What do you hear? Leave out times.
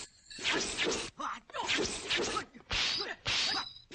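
Kung fu film fight soundtrack.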